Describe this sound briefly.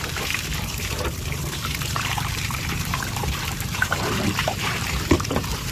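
Running water pouring and splashing over raw pork ribs as hands rinse them, falling onto concrete and into a plastic tub.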